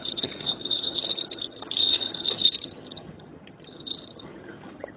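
Small fishing-rod bell jingling in uneven, shaking bursts. It stops about three seconds in, jingles briefly once more near four seconds, then falls still.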